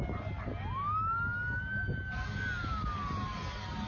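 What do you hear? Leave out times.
Fire engine siren wailing.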